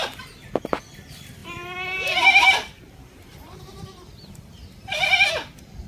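A farm animal bleating three times with a wavering, quavering voice: a call about a second long, a longer and louder one rising in pitch, and a short one near the end.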